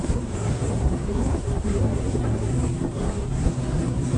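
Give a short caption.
Motorboat engine running steadily with the boat under way, a constant low hum, with wind buffeting the microphone.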